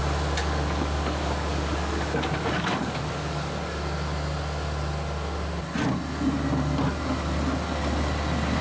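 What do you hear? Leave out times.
John Deere 6410 tractor's diesel engine running under load as it works a rear box blade through mud and ice, its note shifting several times.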